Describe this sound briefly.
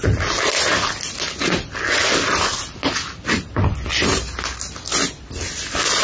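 Foam-bead slime being squished and kneaded by hand: crunchy crackling of the foam beads with wet squelches and small pops of air.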